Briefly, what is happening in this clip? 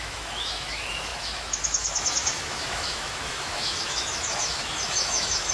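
Steady rain with several birds singing.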